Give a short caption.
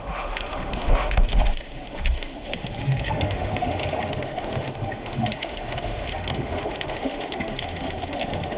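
Underwater recording of scuba exhaust bubbles and regulator breathing, heard muffled through the camera housing as a steady watery rush.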